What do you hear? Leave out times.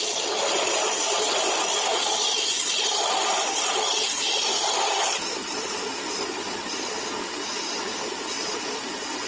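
Wood lathe running while a turning gouge cuts a spinning wooden spindle.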